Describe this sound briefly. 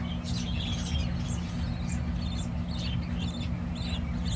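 Budgerigars in a nest box, newly hatched chicks and their hen, give many short, high chirps.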